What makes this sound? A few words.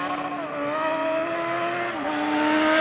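buggy engine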